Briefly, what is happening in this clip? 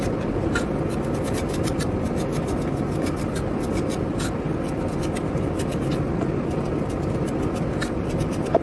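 Metal putty knife scraping and spreading wall putty on a wall and across a flat trowel, with many small ticks of the blade. All of it sits over a steady, low rumbling background noise.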